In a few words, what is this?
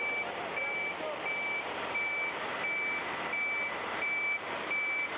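reversing alarm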